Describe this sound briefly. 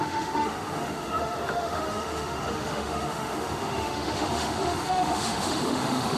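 Tram passing on street track.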